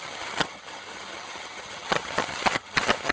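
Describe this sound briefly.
Dry leaf litter and twigs crackling and snapping under a young red deer stag as it steps and noses about on the forest floor.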